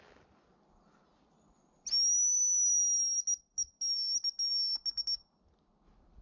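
Hazel grouse decoy whistle blown close by, imitating a hen hazel grouse's call to lure the birds: one long thin high whistle about one and a half seconds in, then a run of short broken notes that stops near the end.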